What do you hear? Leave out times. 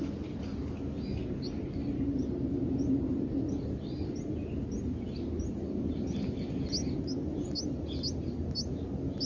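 Red-whiskered bulbul nestlings begging with a rapid run of short, high cheeps while being fed, over a steady low rumble.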